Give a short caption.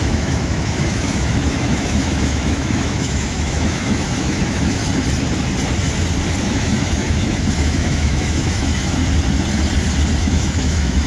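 Freight train rolling past: a long string of loaded flat wagons and open wagons making a steady, loud noise of wheels on rails.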